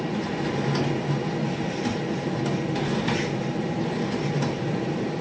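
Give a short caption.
Steady machine hum of a PR2 robot running while its arms tilt a plank.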